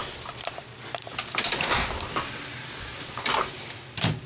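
Clicks and clunks from an Epson XP-600 all-in-one inkjet printer over a low steady hum, with a sharp knock a little before the end being the loudest.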